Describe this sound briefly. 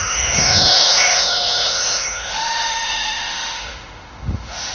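FPV racing quadcopter's electric motors whining, the pitch sliding up and down as the throttle changes and the quad swoops past.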